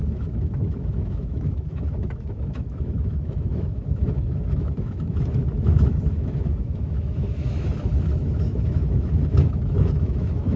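Car driving over a cobblestone street, heard from inside the cabin: a steady low rumble of engine and tyres, with occasional small knocks and rattles.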